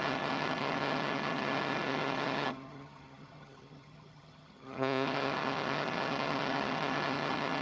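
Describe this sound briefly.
Cruise ship horns.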